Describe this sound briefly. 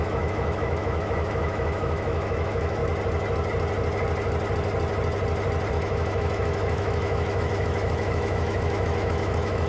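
EMD 16-645 V16 two-stroke diesel engine running steadily, with an even, rapid beat that keeps the same speed throughout. Its valve covers are open, so the rocker arms, valve springs and injectors are heard working directly.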